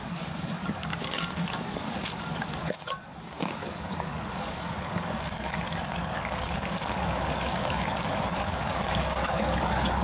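A few sharp clicks and knocks, then, from about four seconds in, water pouring in a steady stream from a bottle into a steel bowl of flour. A single sharp knock near the end.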